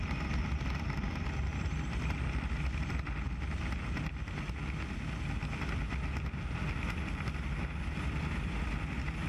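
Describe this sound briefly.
Mini Cup race car's 600cc motorcycle engine running hard at a steady high pitch at racing speed, heard from a camera on the hood, with heavy wind rumble.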